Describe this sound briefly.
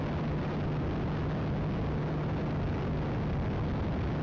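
Multiplex EasyGlider RC motor glider's electric motor and propeller running under power, heard from a camera on the airframe. A loud, steady drone mixed with rushing air, the hum wavering slightly in pitch.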